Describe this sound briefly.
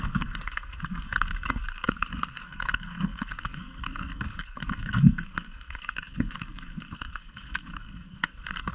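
Muffled underwater sound of water surging and sloshing around a submerged camera.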